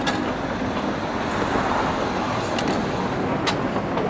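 Steady rain and café background noise, with three sharp clicks.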